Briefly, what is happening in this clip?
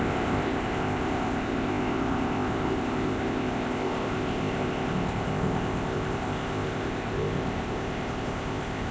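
Mobile crane engine running steadily while hoisting a load.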